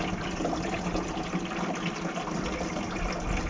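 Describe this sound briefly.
Water running steadily, with an even rush and splash.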